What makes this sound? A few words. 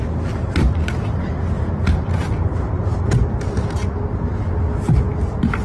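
shovel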